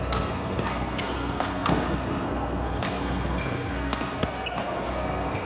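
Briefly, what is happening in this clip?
Badminton rally.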